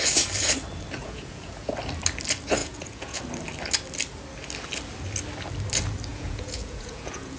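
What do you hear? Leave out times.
Close-miked eating of fried Wai Wai instant noodles.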